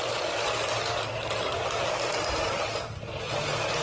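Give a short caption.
Remote-control toy garbage truck driving on a tiled floor, its small electric drive motor and plastic gears whirring steadily.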